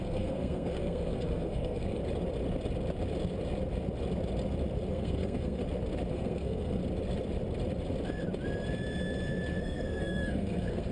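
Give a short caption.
Class 33 steam locomotive (a 2-10-0 of the wartime German class 52 type) running at speed, a loud steady rumble of wheels, running gear and exhaust.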